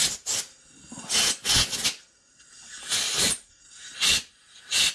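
Compressed air blow gun firing about seven short hissing blasts through the passages of a Honda lawn mower engine's carburettor body to clear its fuel and air channels; one blast about three seconds in is held a little longer.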